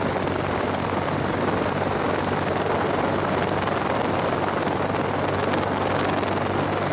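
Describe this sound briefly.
Wind rushing over the microphone of a moving motorcycle, with the steady low drone of its engine at cruising speed underneath.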